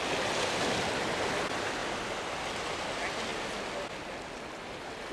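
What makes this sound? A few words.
ocean waves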